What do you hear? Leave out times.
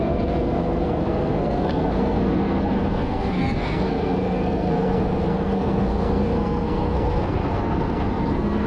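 Go-kart engine heard onboard while lapping, its pitch climbing and dropping again and again as it accelerates and backs off, over a steady low rumble.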